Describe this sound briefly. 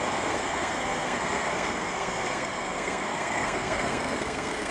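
Several crawler bulldozers running together under load: a dense, steady diesel din with high metallic squealing tones that waver and slowly glide in pitch.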